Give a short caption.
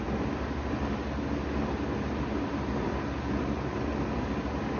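A 2016 Bard 4-ton wall-hung heat pump running steadily in heat mode: an even compressor hum under the noise of the fan moving air, with a faint steady whine.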